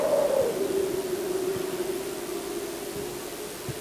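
A single steady tone that wavers slightly in pitch and slowly fades, over a faint hiss.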